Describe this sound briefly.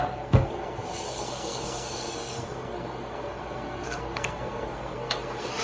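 A spoon scraping and knocking against a cooking pot, with several sharp knocks.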